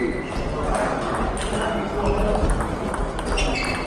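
Table tennis balls clicking off bats and tables in quick, irregular strokes from rallies at several tables at once, over a background of players' voices.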